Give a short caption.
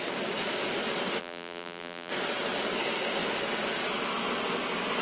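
Oxy-fuel torch flame hissing steadily as it heats a steel brake line to silver-solder a spot where the line had rubbed.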